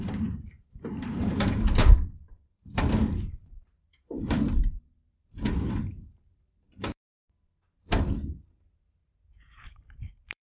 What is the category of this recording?
Sound effects > Objects / House appliances